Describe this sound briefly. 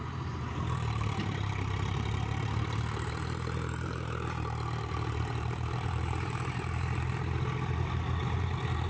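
Swaraj 735 FE tractor's three-cylinder diesel engine running under load as it pulls a sand-loaded trolley.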